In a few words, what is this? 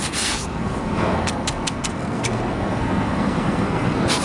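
brush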